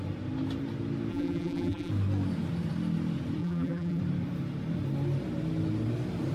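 Motor vehicle engines running in the background, their hum slowly rising and falling in pitch.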